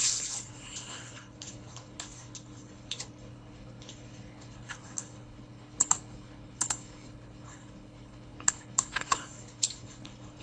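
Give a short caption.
Computer mouse clicks and keyboard keystrokes while a value is entered.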